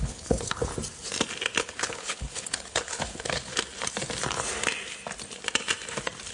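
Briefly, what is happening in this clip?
Hands crushing and crumbling chunks of purple gym chalk topped with cornstarch: a steady run of dry crunching and crackling, with a few dull thuds as pieces break apart.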